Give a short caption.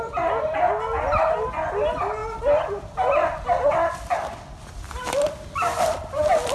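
A pack of beagles giving voice, several dogs baying in quick overlapping notes at different pitches, the sound of hounds running a scent trail.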